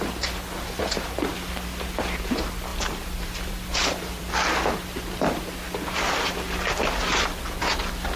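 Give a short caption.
Footsteps.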